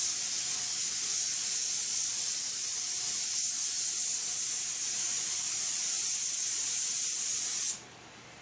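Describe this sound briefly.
Compressed-air spray gun with a siphon cup spraying finish: a loud hiss in a few short bursts with brief gaps.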